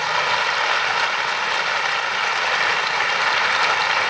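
Steady, even rushing noise with no voice in it, the sound of an audience applauding a speaker at a podium in a recorded speech.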